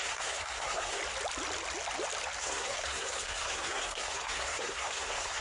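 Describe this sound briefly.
Shallow stream water steadily running and trickling over and between concrete stepping stones, a continuous babbling rush with many small splashy crackles.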